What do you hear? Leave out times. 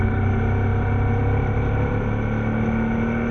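Ducati Multistrada motorcycle engine heard from onboard while riding. The engine note rises and falls gently with the throttle through bends, over steady wind and road noise.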